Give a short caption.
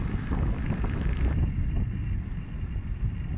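Heavy wind buffeting the microphone of a camera on a fast-moving bike, a loud, steady rumble.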